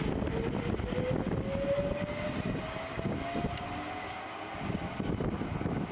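Ichibata Electric Railway 3000 series electric train accelerating away, its traction motor whine rising steadily in pitch. The whine fades out about four seconds in, leaving the low rumble of the wheels on the track.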